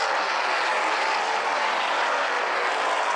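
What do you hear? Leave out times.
Super late model stock cars' V8 engines running at racing speed, several cars at once, making a steady, dense drone.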